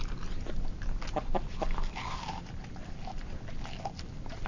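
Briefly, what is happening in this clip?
A dog chewing and biting into a chunk of raw meat: a wet, irregular run of clicks and crunches.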